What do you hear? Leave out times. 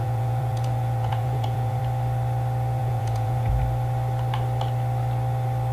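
Scattered computer mouse and keyboard clicks over a steady electrical hum.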